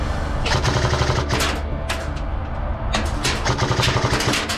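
Airsoft gun firing two full-auto bursts of rapid shots, about a second each, the first about a second in and the second about four seconds in.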